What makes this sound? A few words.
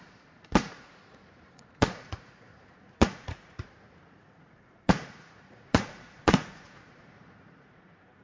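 fireworks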